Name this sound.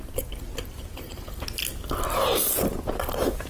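chewing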